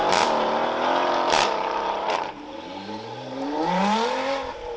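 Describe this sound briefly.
Supercars accelerating away one after another. First a Porsche Cayman GT4's flat-six is held at high revs and blipped up and down while its rear tyres spin and squeal.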